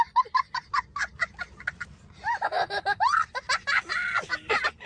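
A young child laughing: a quick run of short, high laughs, about six a second, then from about two and a half seconds in longer squealing laughs that rise and fall in pitch.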